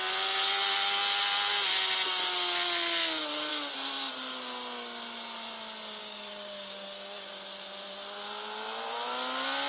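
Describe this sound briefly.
Honda CBR600RR's inline-four engine revving hard on track, with heavy wind rush over the bike. The pitch climbs under acceleration.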